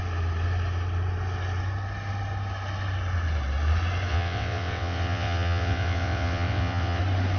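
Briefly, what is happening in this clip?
Komatsu crawler bulldozer's diesel engine running with a steady low drone, dipping briefly in pitch late on.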